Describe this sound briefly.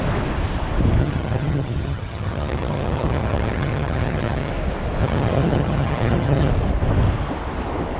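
Wind buffeting the microphone over waves washing against jetty rocks: a steady rush that swells and eases.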